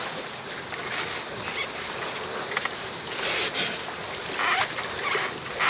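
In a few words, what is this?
water waves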